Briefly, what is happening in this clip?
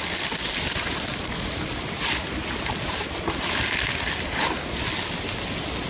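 Fluffy slime being stretched and pulled, with fine crackling and soft popping as its air pockets tear open, coming and going in irregular clusters.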